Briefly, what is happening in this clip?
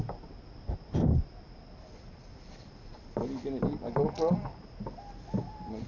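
Nanny goats bleating several times.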